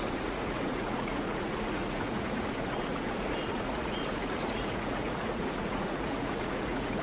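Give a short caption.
A steady rushing hiss like running water, with short series of high bird chirps a few times.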